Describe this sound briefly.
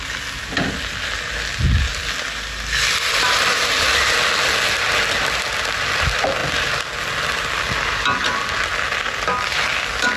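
Fish balls and strips of luffa gourd sizzling in hot oil in a steel wok, with a metal spatula scraping and clicking against the pan as it stirs.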